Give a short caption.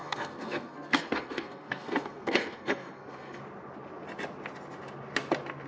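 Hands handling the Triumph Daytona 765's bodywork panels and fittings: scattered clicks, taps and rubbing of plastic parts, over a faint steady low hum.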